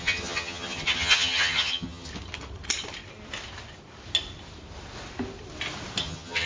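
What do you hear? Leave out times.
Plastic LEGO DUPLO bricks clattering and clicking as they are handled and rummaged through.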